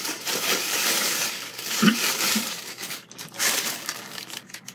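Plastic shopping bag crinkling and rustling as it is handled and opened: dense for about the first three seconds, then in short scattered rustles.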